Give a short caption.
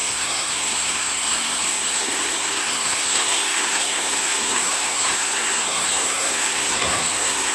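Steady outdoor garden ambience: a high, unbroken insect drone over an even hiss.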